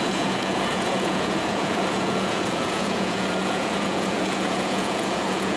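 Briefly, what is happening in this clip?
Street ambience at a bus and trolleybus stop: an even rush of traffic noise with a steady low hum from standing buses.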